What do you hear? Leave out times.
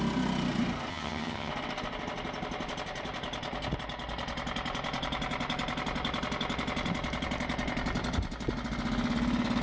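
Tohatsu 6 hp four-stroke outboard motor running in a tub of water just after a pull start.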